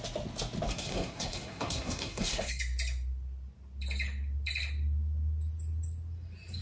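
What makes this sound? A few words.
television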